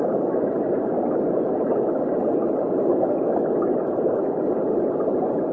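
Steady, muffled underwater rush of aquarium water, an even low wash with no separate bubbles or splashes standing out.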